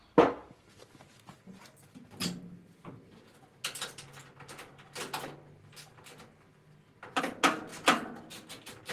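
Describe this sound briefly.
Knocks, clicks and clatter of a classic Mini Clubman's old steel boot lid being worked loose and lifted off the car, with several runs of rapid clicking.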